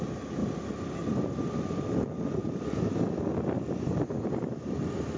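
Wind buffeting the microphone of a moving vehicle, mixed with the steady running noise of the vehicle and road.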